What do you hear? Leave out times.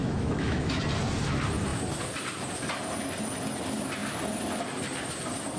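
Metal rolling mill running, its big rollers and flywheel drive giving a steady mechanical rattle and clatter as sheet metal is pressed through.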